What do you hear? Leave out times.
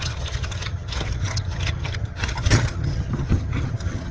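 Plastic bags and packets rustling and crinkling as gear is rummaged through, with scattered small clicks and knocks, over a steady low rumble.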